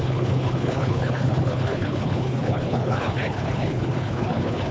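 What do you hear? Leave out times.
Mini dal mill running steadily, its electric motor giving a constant loud hum.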